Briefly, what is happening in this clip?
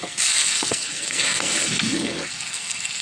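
A stone pestle grinding chillies and garlic on a flat stone mortar, with rapid scraping taps.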